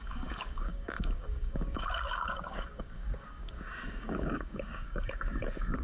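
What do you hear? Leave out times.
Muffled underwater sound picked up by a submerged camera: gurgling, bubbling water over a steady low rumble, with scattered clicks and knocks.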